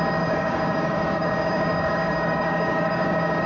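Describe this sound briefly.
Helicopter cabin noise in flight from a single-turbine helicopter: a steady drone of engine and rotor with a constant whine on top.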